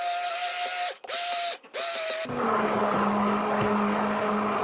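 Handheld immersion blender running in a pot of cooked beetroot, meat and potato, puréeing it into soup. It cuts out briefly twice, about one and two seconds in, then runs on at a much lower pitch.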